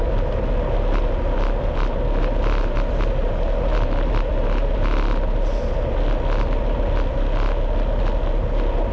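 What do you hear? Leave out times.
Steady rushing wind noise on the microphone with a deep rumble, broken by frequent short knocks and rattles, as from moving fast downhill over rough ground.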